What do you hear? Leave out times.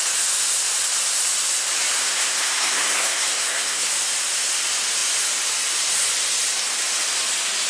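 Steam hissing steadily from LNER A2 Pacific steam locomotive 60532 'Blue Peter' as it stands.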